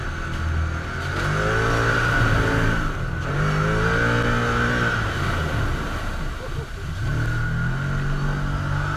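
Can-Am Commander 1000 side-by-side's V-twin engine, heard from the cab, rising in pitch twice as it accelerates down the trail. Around the middle it ploughs through a deep water hole, with water splashing over the windshield, then it settles to a steady cruise.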